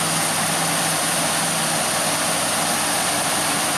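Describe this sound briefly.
John Deere W550 combine harvester running under load while combining barley.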